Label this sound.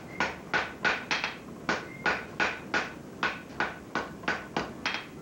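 anvil hammering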